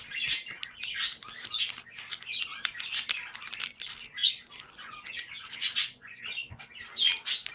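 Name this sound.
foil packet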